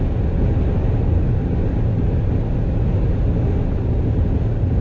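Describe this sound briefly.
Steady road and engine noise of a car cruising at highway speed, heard from inside the cabin: a low, even rumble with a faint hum.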